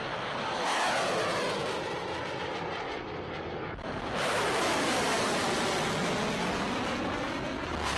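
Shipborne surface-to-air missiles launching one after another: each rocket motor sets off a sudden, loud rushing noise that swirls and sweeps in pitch as the missile climbs away. Fresh launches come about half a second in, about four and a half seconds in, and again near the end.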